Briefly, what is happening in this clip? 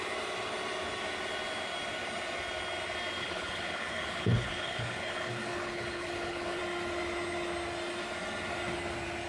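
Electric hand mixer running steadily, its beaters whisking cake batter in a bowl, with a few short sharp knocks along the way.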